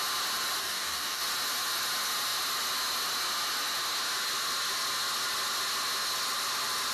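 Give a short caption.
Band sawmill running with its blade cutting lengthwise through a teak log: a loud, steady high whine over a hiss of sawing.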